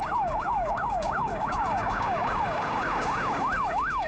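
Two police sirens sounding together, each a fast up-and-down yelp of about three sweeps a second, out of step with each other, over a low rumble.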